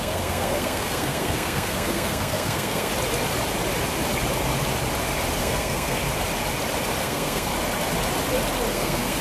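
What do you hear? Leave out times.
Spring water rushing and splashing over rocks in a small stream, a steady, even rush.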